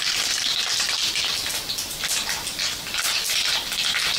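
Seeds crackling and sizzling in hot oil in a steel kadai, a faint, irregular patter of fine pops as the tempering fries.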